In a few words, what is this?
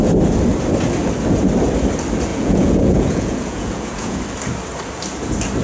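thunder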